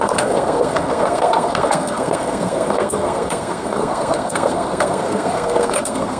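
Screwdriver clicking and scraping against the screws and plastic cooling-fan shroud of a Yamaha Mio Sporty scooter engine as it is unscrewed, in a string of irregular sharp ticks. A dove coos in the background.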